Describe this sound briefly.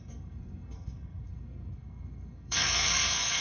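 Compressed air hissing from the pneumatic actuator and positioner of a VRG 6-inch anti-surge valve as the valve is stepped through 15% position changes.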